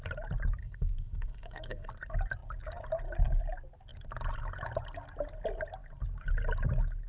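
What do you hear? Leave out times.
Water gurgling and sloshing around a submerged, housed action camera under a moving kayak, heard muffled as through the housing over a steady low rumble.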